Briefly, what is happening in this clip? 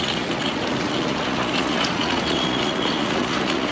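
Steady city street traffic noise.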